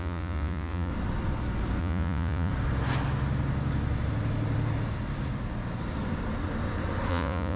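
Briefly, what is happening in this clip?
Mercedes-Benz Actros L truck on the move: a steady low engine and road rumble.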